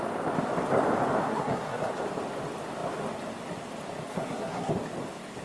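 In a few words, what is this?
thunder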